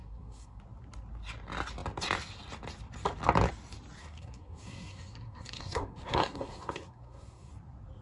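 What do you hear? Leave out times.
Paper pages of a thick photo book being turned by hand, one after another.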